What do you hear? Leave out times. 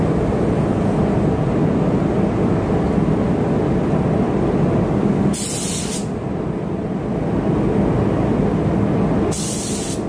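Gravity-feed spray gun hissing in about six separate bursts as the trigger is pulled, laying a light coat of thin PP primer over sanded spots of wrinkled paint.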